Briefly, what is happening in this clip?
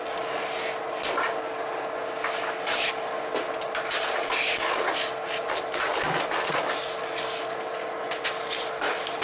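Chimney inspection camera and its push rod scraping and knocking irregularly against the inside of a heating flue as it is lowered.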